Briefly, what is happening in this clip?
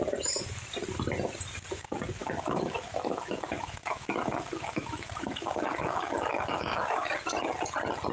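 Steady rain falling on foliage and puddles, mixed with footsteps splashing and sloshing through shallow water on a flooded grass path.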